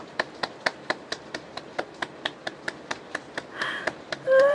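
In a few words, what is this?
hand clap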